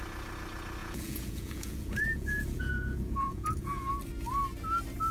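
A man whistling a short tune, about a dozen quick notes beginning about two seconds in, over the steady hum of a car engine running in the cabin.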